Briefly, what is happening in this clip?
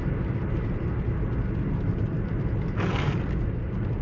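A car driving on a wet road, heard from inside the cabin: a steady low rumble of engine and tyres.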